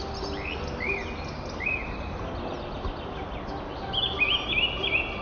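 Birds chirping over a steady background hiss: a few short rising chirps in the first two seconds, then a quick run of chirps about four to five seconds in.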